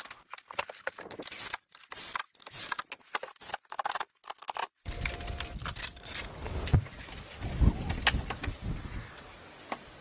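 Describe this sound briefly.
Power tool work on wood.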